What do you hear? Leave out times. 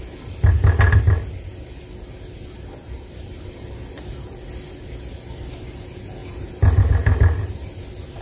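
A metal food can knocked and scraped with a silicone spatula against a stainless steel saucepan as its thick contents are worked out; three short bursts of rapid knocking, with a few single clicks between them.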